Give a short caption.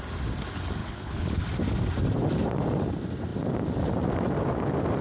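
Motorcycle engine running as the bike rides along, with wind buffeting the microphone.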